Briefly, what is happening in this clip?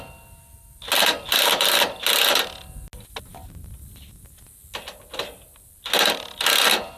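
Cordless drill driving a sawmill trailer's stabilizer jack in short bursts, about nine in all, raising the low side of the trailer to bring it level.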